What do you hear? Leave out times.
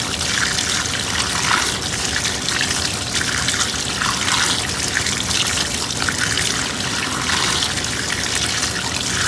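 Water pouring into the tub of a 2012 LG top-load washer as it fills early in a Normal cycle: a steady, unbroken splashing stream.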